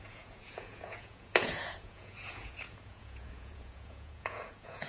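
Mostly quiet: faint scratching of a drawing stick on a small wooden-framed drawing board, with one sharp tap about one and a half seconds in.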